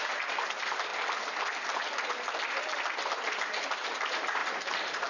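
Audience applauding: many hands clapping steadily together.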